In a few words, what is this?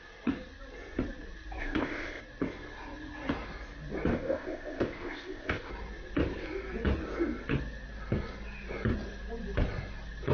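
footsteps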